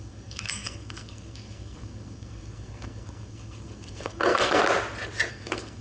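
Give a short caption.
Hands handling small plastic cosmetic containers, caps and a plastic case over a plastic bowl: scattered clicks and snaps.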